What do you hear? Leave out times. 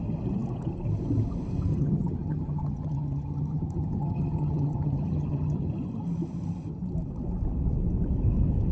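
Underwater sound of a scuba diver breathing on a regulator.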